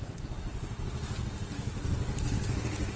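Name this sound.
engine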